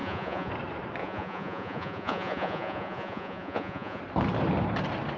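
Ice hockey play on an indoor rink: about five sharp knocks of sticks and puck over a steady wash of rink noise. The loudest knock, about four and a half seconds in, has a short booming after-ring.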